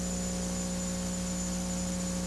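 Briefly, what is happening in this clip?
Steady electrical mains hum, a constant low hum with fainter higher overtones, unchanging throughout.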